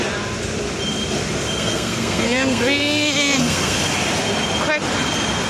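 Busy city street traffic noise with pedestrians passing. A thin, steady high tone begins about half a second in, a passerby's voice is heard briefly in the middle, and there is a sharp click near the end.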